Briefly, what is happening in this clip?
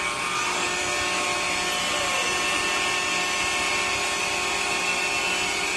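CNC router spindle running and cutting printed sign sheet: a steady high whine with cutting hiss over it, shifting a little in pitch now and then as the head moves.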